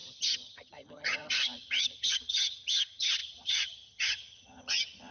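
Baby long-tailed macaque screaming in a rapid run of short, high shrieks, about two to three a second, while held down by a person's hands. The cries are distress calls at being restrained and handled, and they stop at the very end.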